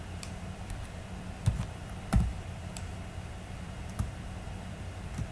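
Scattered clicks of a computer mouse and keyboard, about six spread over the few seconds, the loudest about two seconds in, over a faint steady low hum.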